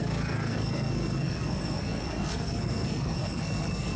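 Steady low droning background noise with faint steady high-pitched tones over it, and a single sharp click about two and a half seconds in.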